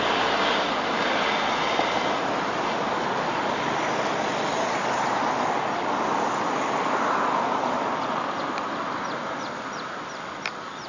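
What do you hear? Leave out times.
Firefly ATR 72 turboprop's two Pratt & Whitney PW127 engines and propellers running loudly at high power as the aircraft moves along the runway, a steady noise with a low hum.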